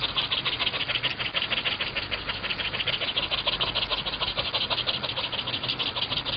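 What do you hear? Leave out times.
A cat panting like a dog, mouth open and tongue out.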